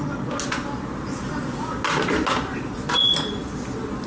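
Small hard objects being handled: a few sharp clicks and clacks, loudest in a quick cluster about two seconds in, then a brief high squeak a little after three seconds.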